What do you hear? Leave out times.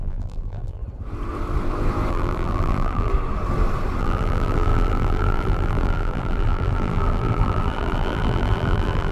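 Honda CT125 Trail's small single-cylinder engine under way.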